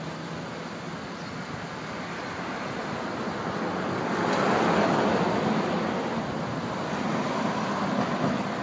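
Street traffic: steady road noise, with a vehicle passing and growing loudest about halfway through before easing off.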